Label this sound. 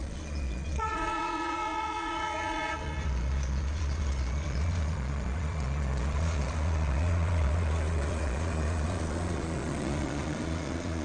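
diesel locomotive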